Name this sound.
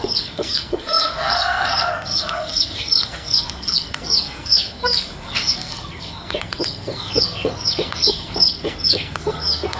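animal call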